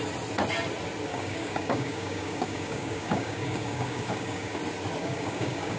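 Namak paare dough being kneaded by hand on a stainless steel sheet, with a few short knocks as hands and dough press against the metal. The loudest knock comes about half a second in, then fainter ones, over a steady background hum.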